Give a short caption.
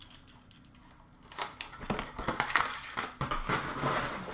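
Hands tearing and crinkling the plastic wrap and cardboard packaging of trading-card boxes, in several bursts of rustling and tearing with quiet pauses between.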